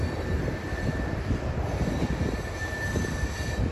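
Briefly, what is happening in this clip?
Freight cars rolling past with a steady rumble of steel wheels on rail.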